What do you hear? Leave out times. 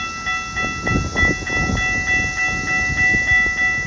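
Railroad crossing warning bell ringing on and on at a quick, even beat as an Amtrak passenger train approaches, with low rumbling underneath.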